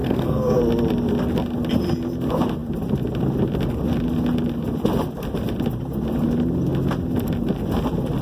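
Truck engine running under light load as it drives a dirt trail, with tyre and body noise heard from inside the cab and a few short knocks over bumps.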